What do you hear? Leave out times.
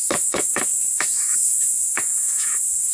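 Steady high-pitched insect chirring in the background.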